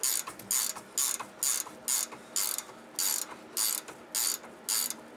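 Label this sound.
ratcheting wrench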